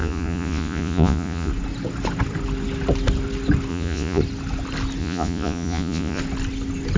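Bass boat's electric trolling motor humming steadily, then switching off near the end, with scattered light knocks.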